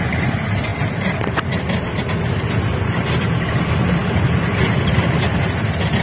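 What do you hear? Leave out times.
Off-road jeep's engine and tyres heard from inside the cabin while driving: a steady low rumble.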